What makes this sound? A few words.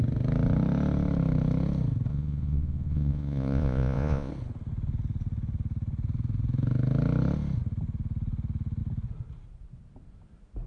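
dirt bike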